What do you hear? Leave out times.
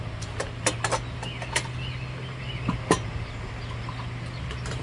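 Sharp plastic clicks and knocks as the side body panel of an RC Volvo E160E excavator is unclipped and lifted off, over a steady low hum.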